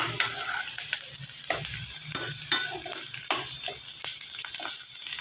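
Chopped onions, green chillies and coarsely crushed garlic sizzling in hot oil in a frying pan, with a steady hiss, while a spatula stirs them and scrapes and taps against the pan many times.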